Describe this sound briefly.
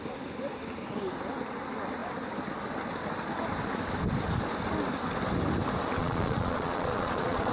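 Water of a rocky cascade fountain rushing and splashing over stones, growing steadily louder.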